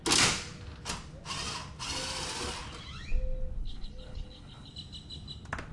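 Cordless impact wrench hammering in short bursts as it backs out a 15 mm steering-rack mounting bolt, followed by a steady high whine and a few sharp clicks near the end.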